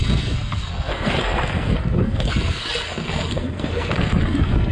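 Wind buffeting the microphone in a heavy low rumble, over the wash of choppy sea water around a kayak.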